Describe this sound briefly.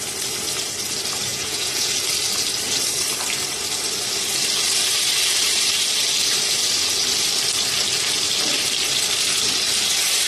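Potato wedges sizzling in hot oil with frying kalonji seeds, as a steady hiss that grows louder as more wedges go into the kadai.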